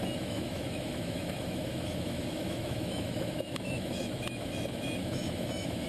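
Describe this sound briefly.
Steady rush of air around a Schweizer 1-34 glider's cockpit on aerotow, with the tow plane's engine droning along underneath. A few light clicks or rattles break through.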